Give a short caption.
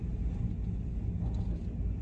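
Tropical-storm wind blowing hard over the microphone: a loud, steady, deep rumble that never lets up.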